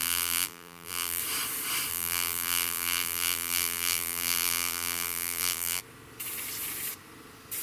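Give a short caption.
Airbrush spraying paint through a stencil, its air hiss starting and stopping in bursts as the trigger is pressed and released.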